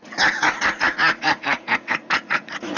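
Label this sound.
laughter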